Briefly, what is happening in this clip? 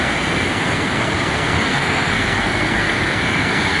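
River Irwell in full flood: a steady rushing noise of fast, churning floodwater.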